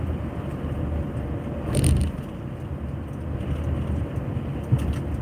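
Steady low road and engine rumble inside a moving Toyota Camry SE's cabin. A short, louder noise rises about one and a half seconds in, and a single light knock comes about four and a half seconds in.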